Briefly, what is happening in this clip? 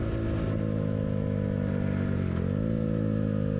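A KTM RC 390's single-cylinder engine running under way, its revs slowly rising and easing.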